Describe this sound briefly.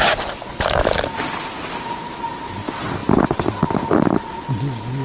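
Close movement noise from the person filming.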